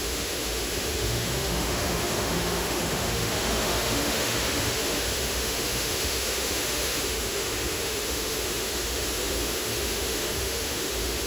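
High-pressure water jets of a Mark VII touch-free car wash spraying a foam-covered car: a steady hiss of spray with a faint low hum beneath it.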